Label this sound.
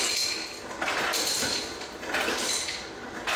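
ice cubes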